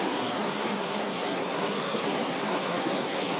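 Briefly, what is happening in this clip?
Flooded river rushing and churning in big standing waves of white water: a steady, loud, unbroken rush of water noise.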